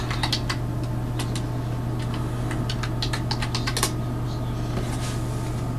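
Typing on a computer keyboard: a quick run of keystrokes for about four and a half seconds, then it stops. A steady low hum runs underneath.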